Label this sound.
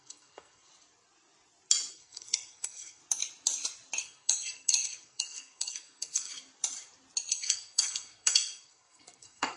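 utensil on bowl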